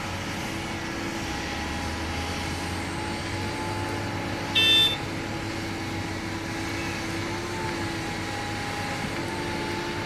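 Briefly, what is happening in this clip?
Heavy diesel engine of earthmoving machinery running steadily, its pitch shifting now and then as it works.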